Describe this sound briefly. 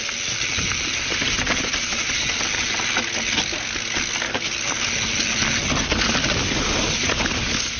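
Mountain bike rolling fast down a dirt singletrack covered in dry fallen leaves: tyres running over leaves and dirt, the bike rattling over the bumps, with a steady rush of wind on the handlebar camera's microphone.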